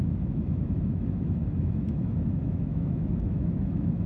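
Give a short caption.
Airbus A321 jet engines at takeoff power, heard from inside the cabin during the takeoff roll: a steady loud rumble with a faint engine whine that rises slowly in pitch.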